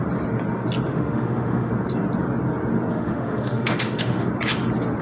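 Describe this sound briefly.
Close-up chewing with small wet mouth clicks, and a plastic spoon clicking and scraping in a plastic meal tray as it scoops rice.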